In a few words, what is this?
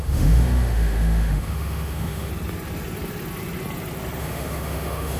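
car engine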